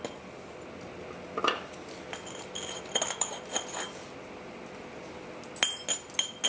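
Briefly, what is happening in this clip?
Flint being knapped.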